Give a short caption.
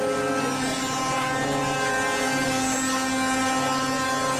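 Wooden ox-cart axles singing: the wooden axles turning in the carts' wooden bearings give a steady, droning squeal of several overlapping tones, some fading in and out as the carts roll on.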